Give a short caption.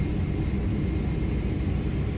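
Steady low rumble of a Boeing 777-300ER's GE90 jet engines and airflow heard inside the cabin.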